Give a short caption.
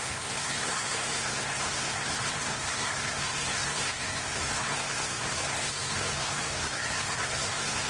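Artificial waterfall in a plaza water feature: a sheet of water pouring down and splashing onto concrete, heard from right behind the falling curtain as a loud, steady rush.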